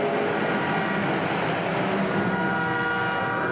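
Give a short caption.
Demolition derby cars' engines running and revving together in a loud, steady din.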